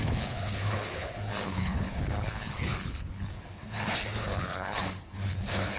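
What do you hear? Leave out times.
SAB Goblin 380 electric RC helicopter flying aerobatics: main rotor blades whooshing over the whine of its electric motor, the pitch gliding up and down as it manoeuvres.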